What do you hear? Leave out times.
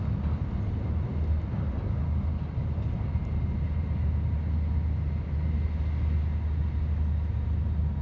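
Cabin noise of an N700-series Tokaido Shinkansen Nozomi running at high speed: a steady low rumble, with faint high tones that come and go.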